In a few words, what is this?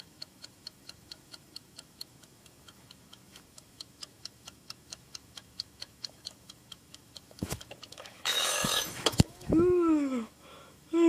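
clock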